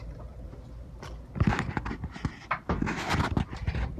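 Handling noise from a phone being picked up and moved: rubbing, brushing and bumping against its microphone in irregular bursts, starting about one and a half seconds in.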